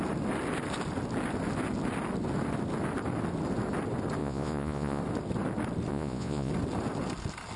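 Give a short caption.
Steady, loud wind buffeting a handlebar-mounted action camera's microphone as the bicycle rides along, with a rumble of riding noise underneath.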